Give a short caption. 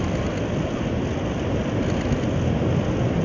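Steady wind noise on the microphone over the wash of breaking ocean surf.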